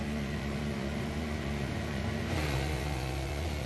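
Side-by-side UTV engine running as it drives along, heard from inside the open cab; about two and a half seconds in the engine note shifts to a different pitch.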